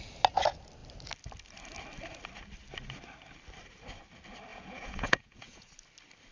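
Wind rumbling on the microphone, with knocks from handling gear in a small boat and a sharp knock about four and a half seconds in. After that it turns quieter, with light scattered ticks.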